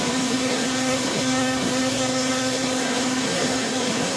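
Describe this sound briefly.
Steady electrical hum, one unchanging pitch with a stack of overtones, over a constant hiss.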